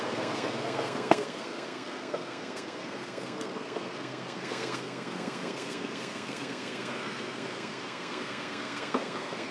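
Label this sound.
ambient noise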